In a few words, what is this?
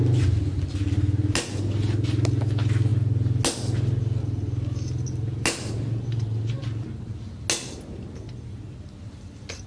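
hammer on anvil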